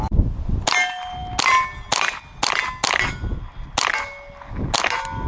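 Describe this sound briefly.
A Ruger .22 rimfire pistol fired rapidly at steel plates.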